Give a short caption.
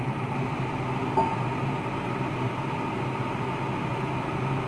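Fish soup at a rolling boil in a stainless steel pot, a steady bubbling with a low hum underneath.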